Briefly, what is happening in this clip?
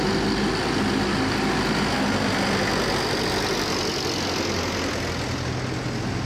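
Vintage farm tractors driving past one after another, their engines running with a low, steady note that grows and fades as each one passes.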